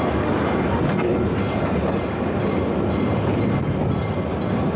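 Metre-gauge museum train rolling slowly, heard from an open coach door: a steady rumble of the running gear with wheels knocking over rail joints every second or so.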